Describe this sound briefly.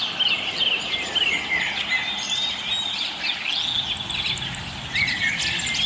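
Many small songbirds chirping and twittering all through, a dense mix of short, quick calls. A faint low rumble comes and goes underneath.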